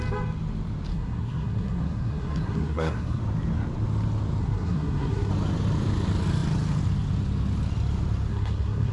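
Road traffic with engines running close by, and a vehicle horn giving two short toots: one just after the start and one about two and a half seconds in.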